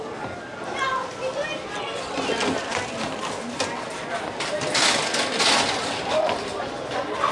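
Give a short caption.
Crowd chatter of many people talking around outdoor tables.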